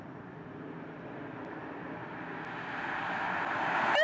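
Police car approaching, its engine and road noise growing steadily louder. Near the end its siren starts with a rising wail.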